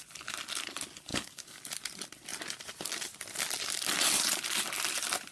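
Wrapping paper crinkling and tearing as a gift-wrapped VHS tape is unwrapped by hand, with the crackling growing louder and busier about two-thirds of the way in.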